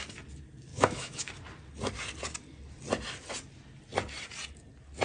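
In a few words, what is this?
knife chopping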